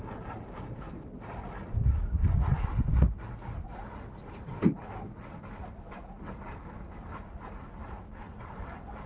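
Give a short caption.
A chain of matchsticks igniting one after another: a continuous crackle and fizz of match heads flaring, with scattered sharp pops.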